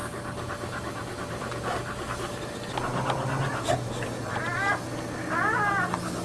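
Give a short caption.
Boxer dog panting quickly and steadily.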